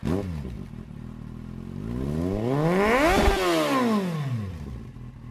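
Motorcycle engine revved: after a short falling note at the start, its pitch climbs steadily to a peak midway and then falls back just as steadily, settling to a steady lower pitch near the end.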